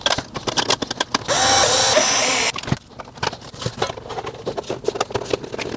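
Rapid small clicks and knocks of fan connectors being pushed onto a motherboard and hands handling a NAS's metal chassis and cover. About one and a half seconds in comes a steady whirring noise lasting about a second.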